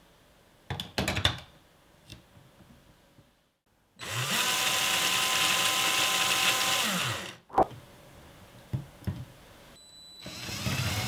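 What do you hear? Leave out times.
A LEGO train's small electric motor and plastic gear train whirring.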